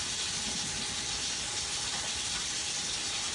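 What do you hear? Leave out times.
Kitchen faucet running into a stainless steel sink while hands are washed under it. There is a short knock.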